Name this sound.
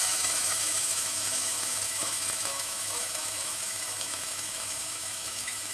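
frying vegetables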